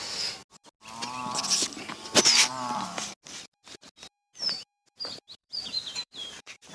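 Cattle lowing twice in the first half, two drawn-out calls, with small birds chirping in short falling notes later on. The sound cuts out briefly several times.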